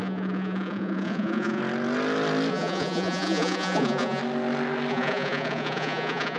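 Mercedes-AMG GT3 race car's naturally aspirated V8 under hard acceleration. The pitch climbs, loudest around three seconds in, then drops sharply with an upshift, climbs again and drops with another upshift near the end.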